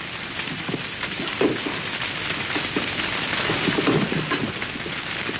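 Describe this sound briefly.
Large fire in a wooden structure burning with a steady hissing crackle and scattered louder pops and cracks.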